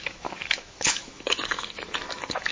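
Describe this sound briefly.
Close-miked ASMR eating of creamy Alfredo pasta: wet chewing and mouth smacks, with many sharp irregular clicks as the noodles are taken off a fork.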